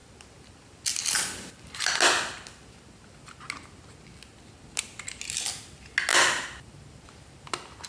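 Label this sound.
plastic containers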